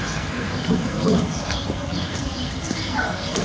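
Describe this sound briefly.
Chicks cheeping repeatedly in short high peeps.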